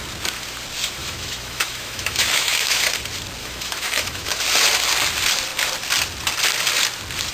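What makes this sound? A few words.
paper money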